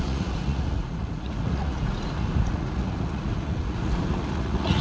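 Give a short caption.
BMW 640i Cabriolet moving slowly with its folding soft top closing on the move.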